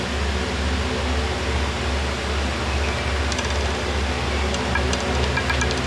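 Steady low hum and hiss of a live roulette table feed, with a few faint, light clicks in the last couple of seconds as the ball rattles on the spinning roulette wheel.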